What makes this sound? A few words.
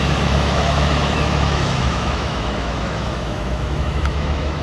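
bus engine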